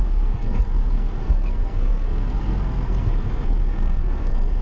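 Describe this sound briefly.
Steady low engine and road rumble heard from inside a car's cabin while it drives.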